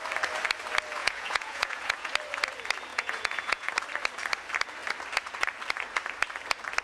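Audience applauding steadily as a tango performance ends.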